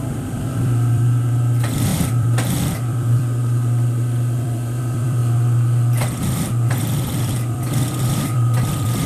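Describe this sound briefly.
Industrial single-needle lockstitch sewing machine stitching fabric: a steady motor hum throughout with repeated short runs of stitching.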